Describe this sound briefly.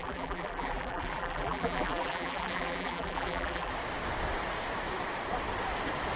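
Rushing river water: a steady, even noise of flowing and splashing water.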